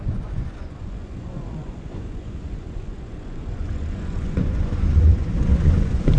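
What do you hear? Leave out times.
Strong wind buffeting the microphone of a camera riding on a moving bicycle.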